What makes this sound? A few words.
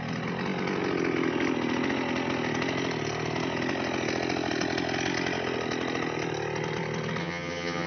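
chainsaw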